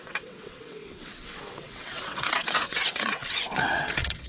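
Handling noise from pole-fishing tackle: bursts of rubbing and scraping from about halfway in, ending in a dull thump.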